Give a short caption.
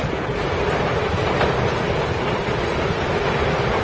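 Taiwan Railways push-pull Tze-Chiang express moving away along the track.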